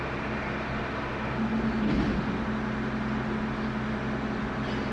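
Steady low mechanical hum, swelling briefly about two seconds in.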